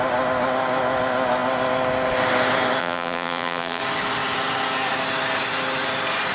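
Small petrol engine of a lawn scarifier running steadily at a constant speed, heard faintly.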